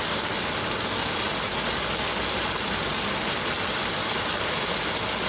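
Ground beef and onion sizzling steadily in a large frying pan.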